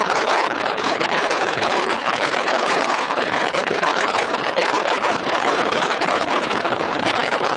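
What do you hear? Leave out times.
Steady rush of wind buffeting the microphone held out of a moving train's window, with the train's running noise underneath.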